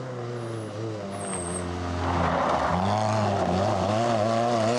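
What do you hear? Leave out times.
Suzuki Swift rally car's engine revving hard through a loose gravel corner, its pitch rising and falling as it slides.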